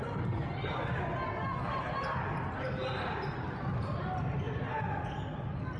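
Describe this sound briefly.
Basketball bouncing on a hardwood gym floor during a game, with spectators' and players' voices and shouts echoing in a large gym hall.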